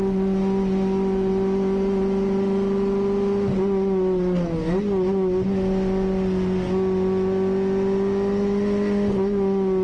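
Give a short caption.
Race car engine heard from inside the cockpit, held at high revs on the grid for a standing start.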